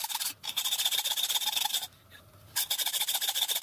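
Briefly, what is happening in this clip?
Hand hacksaw cutting through a solid cast-iron block held in a bench vise.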